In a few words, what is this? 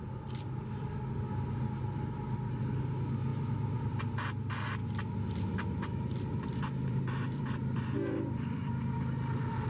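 freight train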